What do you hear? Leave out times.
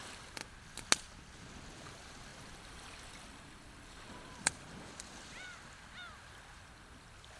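Steady wind and calm sea washing on the shore.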